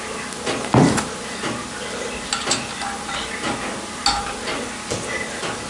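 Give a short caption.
Light clicks and taps from handling a small model Stirling engine while oiling its cylinder.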